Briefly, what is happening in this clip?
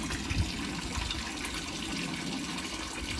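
Water running steadily into a fish tank, an even splashing hiss on the water's surface.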